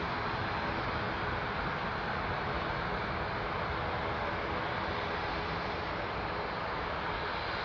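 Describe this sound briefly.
A TUI Boeing 737-800's CFM56 turbofans running steadily at low power as the airliner taxis slowly: a continuous jet rumble with a thin, steady high whine.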